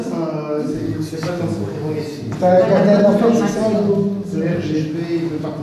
Chaumont-Gistoux, Belgique - Colloquium
A conference is made about the enormous garbage deposits on the river banks in Brabant-Wallon district.
Chaumont-Gistoux, Belgium